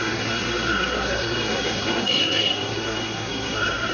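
Steady low engine rumble of motor traffic, with a short high-pitched double beep a little over two seconds in.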